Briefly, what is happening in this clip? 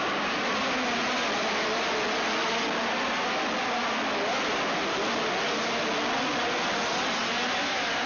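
Several midget race cars' four-cylinder engines running hard at once. Their pitch keeps rising and falling, one over another, as the cars go into and out of the turns, loud and unbroken throughout.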